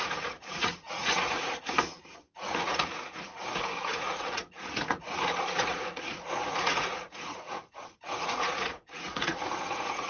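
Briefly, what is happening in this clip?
Two antweight combat robots driving and shoving each other around a small wooden-floored arena: small drive motors whining and plastic wheels scrubbing on the board.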